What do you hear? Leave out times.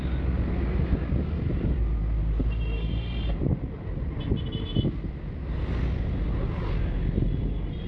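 City road traffic heard from a moving vehicle.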